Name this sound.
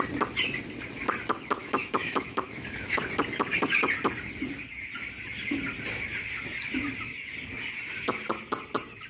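chicken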